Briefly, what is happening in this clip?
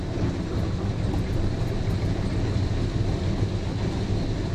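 Albach Diamant 2000 chipper running under load, chipping softwood logs fed in by its crane grapple: a loud, steady, low mechanical drone from inside the operator's cab.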